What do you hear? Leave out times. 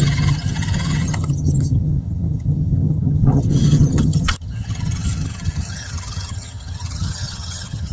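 Wind rumbling on the microphone, with the thin wavering whine of an Axial SCX24 micro crawler's small electric motor and gears, rising and falling as it crawls.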